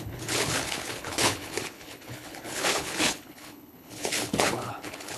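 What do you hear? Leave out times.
Gift-wrapping paper and plastic packaging rustling, crinkling and tearing in uneven spells as a parcel is unwrapped by hand.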